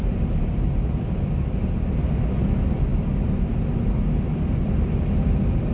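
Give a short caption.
Steady low rumble of a car driving at road speed, engine and tyre noise heard from inside the cabin.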